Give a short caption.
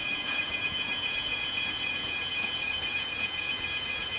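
Railway level crossing alarm sounding steadily in a rapid pulsing warble, over the rumble of a passing train.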